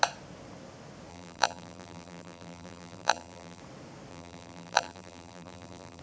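Four short, sharp clicks, one with each press of a menu button on a Garmin 2699 LMT-HD GPS touchscreen, spaced unevenly over a low steady background hiss.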